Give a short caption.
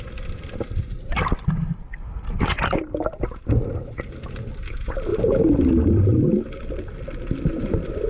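Muffled underwater noise from a camera held underwater by a swimming spearfisher.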